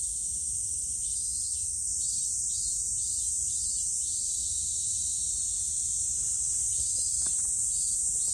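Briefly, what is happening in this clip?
Cicadas singing: a steady, high-pitched drone.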